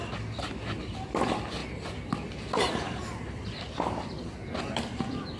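Tennis ball being hit back and forth in a rally: sharp pops of the ball off the racket strings roughly every one and a half seconds, with a softer bounce of the ball on the clay court between them. The loudest hit comes a little before halfway through.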